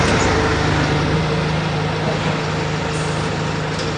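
Bus engine running as the bus moves off, a steady hum that slowly fades.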